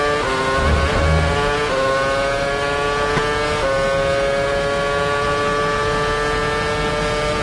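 Renault RS27 2.4-litre V8 of a 2013 Red Bull F1 car at full throttle, heard onboard. Three quick upshifts come about half a second, one and a half and three and a half seconds in, each dropping the pitch, followed by a long climbing pull in top gear.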